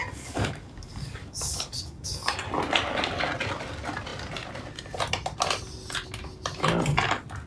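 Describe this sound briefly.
Irregular clicks, knocks and rustling from a plastic bottle of latex tubeless tire sealant being handled and readied for pouring into a tire.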